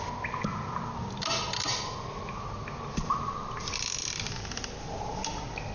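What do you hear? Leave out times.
Foley of small objects being handled in a bathroom cabinet as toothpaste tubes are taken off the shelf: scattered light clicks and knocks.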